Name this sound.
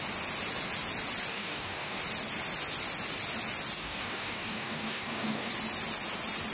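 rain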